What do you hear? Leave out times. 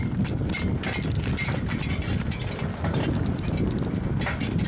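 Bicycle being ridden over pavement, a steady rumble of wind and tyre noise with many small rattles and clicks.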